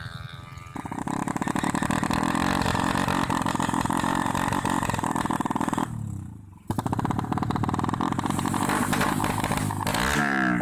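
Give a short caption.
Ported drag-bike motorcycle engine revving hard. The throttle is opened and held again and again.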